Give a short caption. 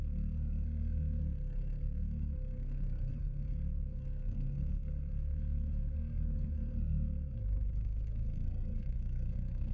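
Honda 500 FA ATV's single-cylinder engine running steadily while pulling a spring-tine cultivator through the soil, with a steady high whine over the engine's low rumble.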